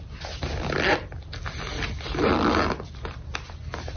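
Zipper on a packed velvet makeup pouch being pulled shut, in two rasping strokes: a short one about a second in and a longer one halfway through.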